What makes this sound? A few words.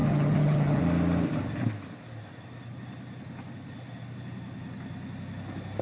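Jeep engine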